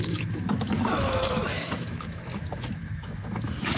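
Wet Orbeez water beads being poured into a plastic toy dump truck: a soft, wet rattling with a few light clicks, and a louder rush of beads near the end.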